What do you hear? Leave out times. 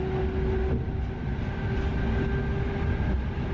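EN71 electric multiple unit heard from inside the carriage, running and gathering speed: a whine that rises steadily in pitch throughout, over a constant low rumble of the wheels on the track.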